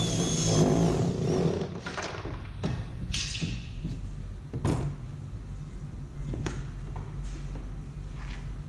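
Cordless drill running with a steady high whine for about a second and a half as it bores a starter hole through the plastic kayak deck. After it, a few separate knocks and clatters as tools are handled, over a steady low hum.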